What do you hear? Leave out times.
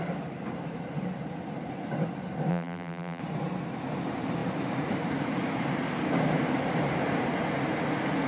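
Running noise heard from inside a Tokyo Waterfront Area Rapid Transit 70-000 series trailer car under way: a steady rumble of wheels on rail, with wheels clicking over rail joints now and then. As a trailer car it has no traction motors, so no motor whine is heard.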